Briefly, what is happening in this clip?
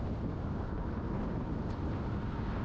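Car driving with steady wind rumble on the microphone over its road noise.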